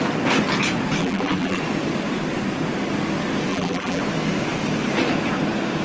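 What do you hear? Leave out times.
JCB 3DX backhoe loader's diesel engine running steadily under load as the backhoe digs, with a few sharp knocks of the bucket against stones.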